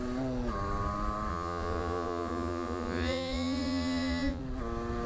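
Derbi Senda X-Treme 50cc two-stroke engine running under way. About three seconds in the throttle opens and the note rises and turns raspier, then drops back shortly before the end.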